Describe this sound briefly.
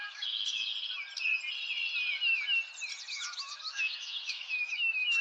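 Chorus of songbirds, many short chirps and trills overlapping continuously with no low sound beneath them.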